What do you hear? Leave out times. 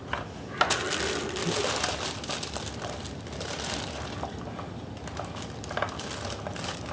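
Vintage Kenmore 158.1030 sewing machine, freshly oiled.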